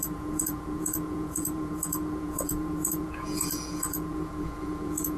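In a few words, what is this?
mouse click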